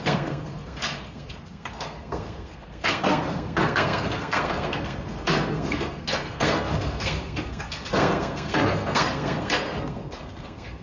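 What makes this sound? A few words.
hail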